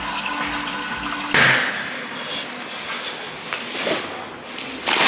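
Water dispenser running into a plastic shaker cup, a steady rushing pour that stops about one and a half seconds in with a sudden loud knock. A second loud thump follows about three and a half seconds later and fades quickly.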